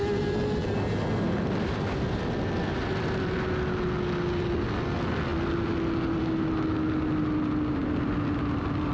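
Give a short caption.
2004 Kawasaki ZX-6R 636's inline-four engine running at high revs at speed.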